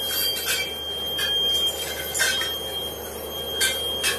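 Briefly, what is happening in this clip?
Blacksmith's coal forge with its fire blown hard: a steady rushing noise, overlaid with scattered metal clinks and knocks as steel pieces are handled at the hearth.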